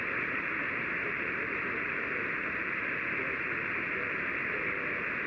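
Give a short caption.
Amateur radio receiver tuned to 40-metre single-sideband (7.189 MHz), giving a steady hiss of band noise with a faint voice barely showing through it. This is a weak 10-watt QRP station that has faded to about half a dB above the noise level.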